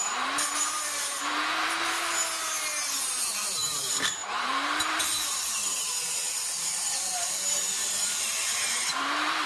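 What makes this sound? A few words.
cut-off tool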